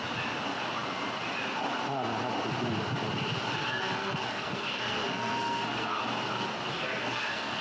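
Steady hissing background noise, with faint voices talking underneath.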